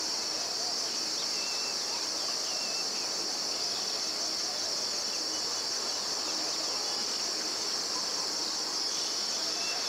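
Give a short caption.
Steady high-pitched insect chorus, a continuous shrill drone with a fine pulsing texture, with faint scattered bird chirps beneath it.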